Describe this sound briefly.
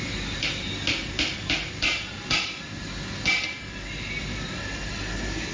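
A perforated metal ladle knocking against a large aluminium cooking pot as rice is turned in it.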